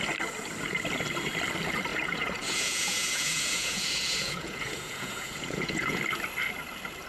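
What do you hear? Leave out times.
Underwater recording of a scuba diver breathing through a regulator.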